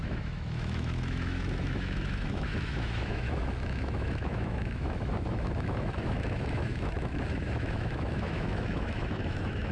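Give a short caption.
Wind buffeting the microphone of a camera on a moving motorcycle, over the steady running of the motorcycle's engine.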